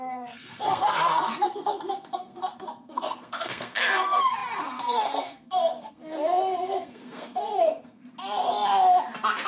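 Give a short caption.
Eight-month-old baby laughing hard in repeated bursts of belly laughs and giggles.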